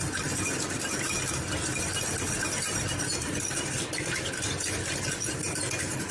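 A plastic spoon stirring a small glass bowl of papad khar, oil and water, clicking lightly and rapidly against the glass.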